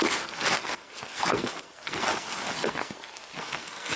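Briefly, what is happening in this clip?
Gear being packed into a plastic pulk sled: nylon bags rustling and crinkling, with many sharp clicks and knocks of plastic and hooks as a cargo net is stretched over the load.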